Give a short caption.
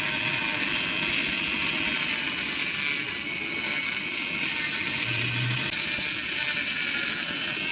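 Handheld electric rotary tool running at high speed, its small abrasive bit grinding rust off a steel hammer head, with a steady high whine.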